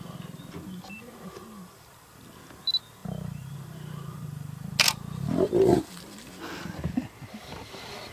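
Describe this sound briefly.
Lions snarling.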